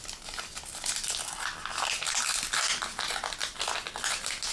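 Small folded paper packet being unfolded and peeled open by hand: soft crinkling and crackling, loudest about three seconds in.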